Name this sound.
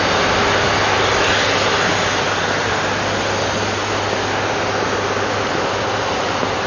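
ambient noise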